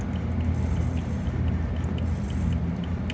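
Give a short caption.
A Cardisoma carnifex land crab eating a piece of apple.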